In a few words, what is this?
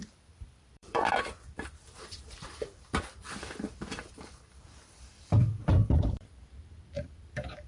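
thermos pouring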